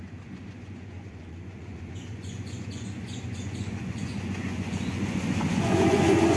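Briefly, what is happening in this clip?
Twin ALCO WDG3A diesel locomotives approaching, their engines chugging louder.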